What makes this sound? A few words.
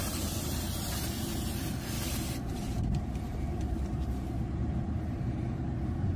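aerosol spray can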